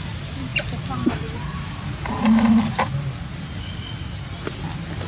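Outdoor ambience with a steady high-pitched drone, a couple of sharp clicks, and one short, low cluck-like call about two and a half seconds in.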